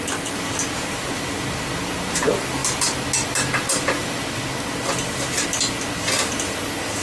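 Sharp metal clicks from a hand tool working the brake's mounting bolt on a mountain bike frame, coming in irregular runs, busiest about two and a half to three and a half seconds in.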